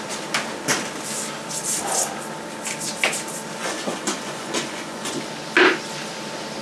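Light knocks and scrubbing of a hand brush working on rubber quad-bike tyres and in a plastic bucket, with one sharper knock about five and a half seconds in.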